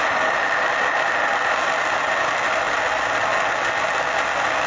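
Handheld gas torch burning with a steady hiss as its flame heats a copper pipe elbow fitting for soldering.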